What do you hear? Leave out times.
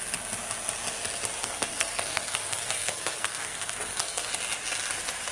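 Bachmann Gandy Dancer motorised model hand car running along the track at half speed: a steady small-motor whirr with rapid fine clicking.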